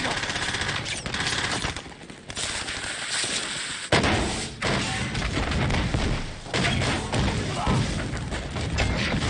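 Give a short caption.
Film battle soundtrack: dense rifle and machine-gun fire runs throughout, with heavy explosions booming several times.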